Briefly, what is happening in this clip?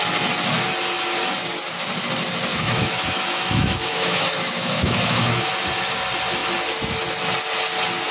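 Belt grinder running with a stainless steel knife blade held against its abrasive belt: a steady grinding hiss over the machine's hum, with scattered low knocks.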